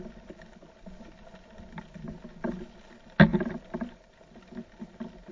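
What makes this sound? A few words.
underwater water noise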